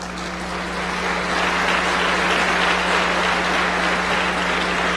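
Audience applauding, fairly faint, building up over the first second or two and then holding steady.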